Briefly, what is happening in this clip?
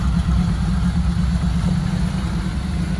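The 1970 Chevrolet C10's 350 cubic-inch V8 idling steadily.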